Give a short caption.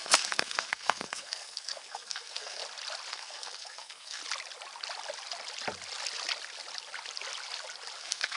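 Small waves lapping and splashing steadily against the hull of an Elie Sound 100 recreational kayak, heard close to the waterline.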